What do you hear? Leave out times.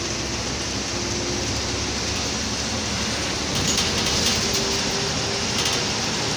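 A bus engine running and road noise heard from inside the cab while the bus travels a winding hill road, with light rattles of loose fittings.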